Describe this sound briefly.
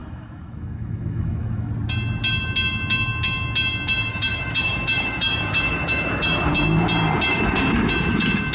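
Railroad grade-crossing bell ringing in steady rapid strokes as the crossing signals activate for an approaching train.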